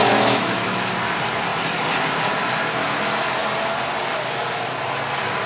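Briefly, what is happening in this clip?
Dirt-track hobby stock race cars running laps at speed.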